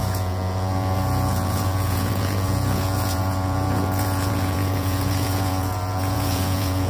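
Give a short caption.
TB43 two-stroke brush cutter running at a steady speed while cutting grass.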